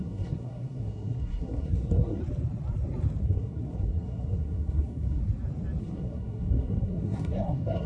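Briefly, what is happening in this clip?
Wind buffeting a phone microphone outdoors: a low, uneven rumble.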